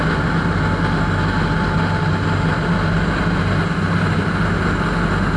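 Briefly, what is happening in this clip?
Steady engine drone with a low, even hum and a few faint steady whining tones above it, unchanging throughout.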